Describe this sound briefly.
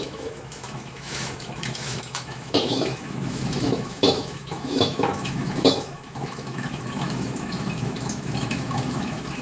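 Gas burner flame rushing steadily under a carbon steel wok that is being heated to build up its patina.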